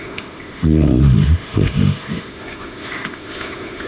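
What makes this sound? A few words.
grunt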